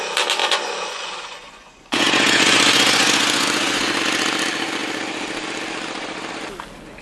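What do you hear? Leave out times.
A motorcycle engine runs with rapid firing pulses and revs up and down several times.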